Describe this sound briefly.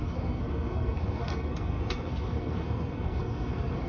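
Handling noise from a fishing rod and its packaging.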